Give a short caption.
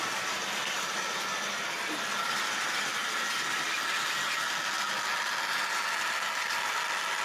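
OO-gauge model train running on the layout track: the steady whine of its small electric motor over the sound of its wheels on the rails.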